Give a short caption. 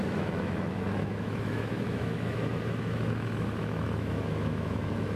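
Douglas DC-3's two radial piston engines running at low power as the airliner taxis and turns.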